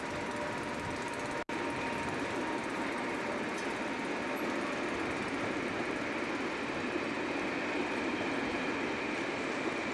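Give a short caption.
British Rail Class 87 electric locomotive hauling InterCity coaches past.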